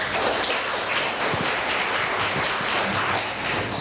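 Audience applauding: many hands clapping together, starting suddenly and holding steady.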